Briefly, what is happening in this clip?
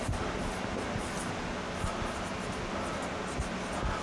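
Dry-erase marker writing on a whiteboard: faint strokes and squeaks, with a few soft knocks.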